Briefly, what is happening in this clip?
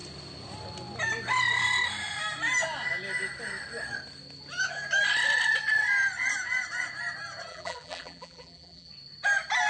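Several kukuak balenggek roosters crowing in turn, a West Sumatran breed whose crow runs in many stepped tiers; each long crow breaks into a chain of short rising-and-falling notes.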